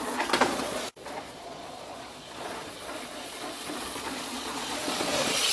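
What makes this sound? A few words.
bicycle tyres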